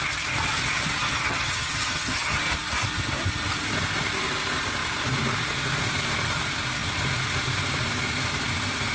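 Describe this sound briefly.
Vacuum cleaner running steadily while vacuuming a car's interior.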